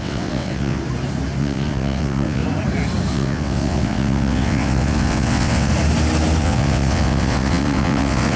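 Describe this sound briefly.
Road traffic on a street, a steady rumble of passing vehicles.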